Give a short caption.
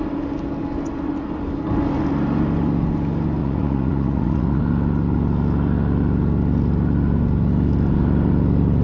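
Wind buffeting the microphone with a steady hum while riding.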